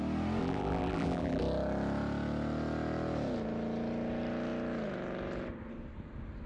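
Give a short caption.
2016 Ford Mustang GT's 5.0-litre Coyote V8 through a custom Borla exhaust, accelerating past.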